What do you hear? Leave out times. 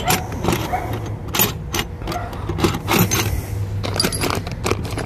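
Small steel hand tools clinking and rattling against each other as they are rummaged through and picked up by hand.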